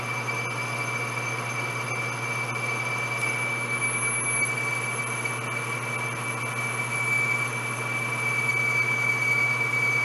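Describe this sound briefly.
Metal lathe running with a boring bar taking a dry cut inside a bore.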